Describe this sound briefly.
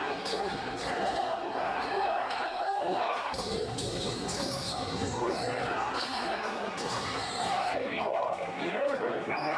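Live sound of a basketball game in a gym: many voices from spectators and players, with a basketball bouncing on the hardwood court, echoing in the hall.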